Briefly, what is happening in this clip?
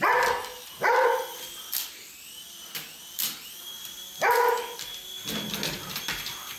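Poodle barking at a small RC toy helicopter.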